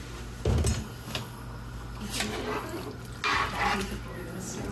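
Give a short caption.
A spoon stirring a meat stew in a large metal pot on the stove, scraping and knocking against the pot several times, over the sizzle of the hot pot.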